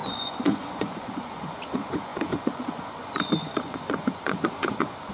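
Irregular knocks, taps and clatter from plastic jugs and bottles being handled in the grass, with one sharp click about half a second in. A short high whistle that drops and then holds is heard twice.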